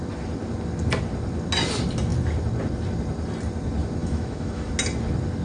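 A metal spoon clinking against a ceramic plate during a meal: a few separate clinks, the loudest about two seconds in and another near the end.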